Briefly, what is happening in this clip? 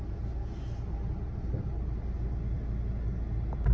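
Car cabin noise while driving slowly over a rough dirt track: a low rumble of engine and tyres, with small knocks and rattles from the uneven ground.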